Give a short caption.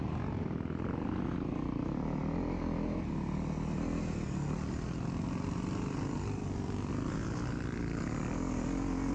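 Off-road motorcycle engine running continuously as the bike is ridden, its note rising and falling with the throttle.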